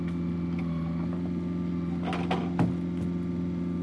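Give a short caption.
Hitachi EX120 crawler excavator's diesel engine running steadily under hydraulic load, its pitch dipping slightly as the boom and arm work.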